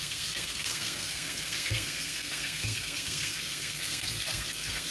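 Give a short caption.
Kitchen tap running steadily into a stainless steel sink, the stream splashing over broccoli being rinsed, with a few brief soft knocks.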